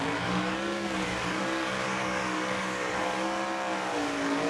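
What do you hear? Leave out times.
Mini modified pulling tractor's engine running at full throttle under the load of the sled.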